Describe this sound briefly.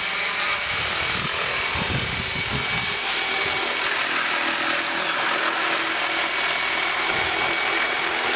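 Align 800-size RC helicopter in flight: a steady high whine from its motor and spinning rotors over a dense rush of blade noise, with a couple of brief low swells along the way.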